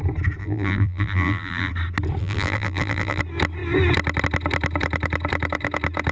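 Paintball marker firing reusable rubber reballs in a rapid string of sharp pops, roughly ten shots a second for nearly four seconds. Before the string come scuffling knocks as the player moves into cover, and near the end a short rush of noise.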